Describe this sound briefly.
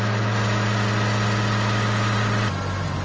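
Oliver 1650 tractor engine running smoothly at a steady speed.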